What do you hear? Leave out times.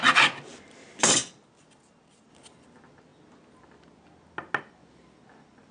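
Hacksaw cutting through PVC plastic pipe.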